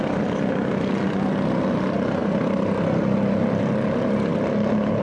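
Mini truck race engines running at speed around a paved oval, a loud, steady drone with no break.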